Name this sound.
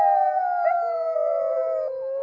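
dog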